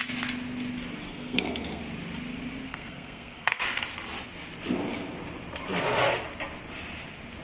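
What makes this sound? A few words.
hand tools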